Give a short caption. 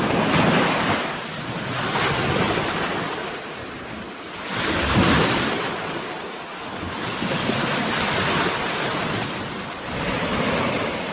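Small waves washing onto a sandy beach.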